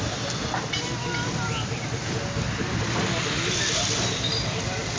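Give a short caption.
Outdoor roadside ambience.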